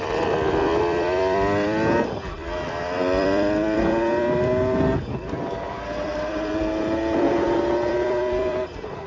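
A 1970 Yamaha CT1 175's single-cylinder two-stroke engine accelerating through the gears under way. The pitch climbs and then drops at three upshifts, the third run rising more slowly and holding steadier.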